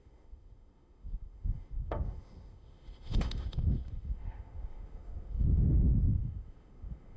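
A one iron striking a golf ball cleanly off a hard surface: a single sharp crack about three and a half seconds in. Low wind rumble on the microphone follows it.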